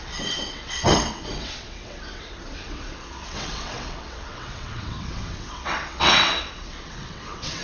Poznan, Mateckiego Street - dish washing
dish washing, recorded from an other room.